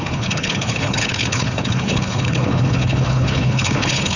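Vehicle engine running steadily under road and wind noise, heard from inside the moving vehicle. Two short, sharper noises come about a second in and near the end.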